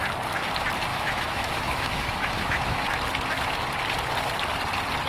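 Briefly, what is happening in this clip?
A duck quacking.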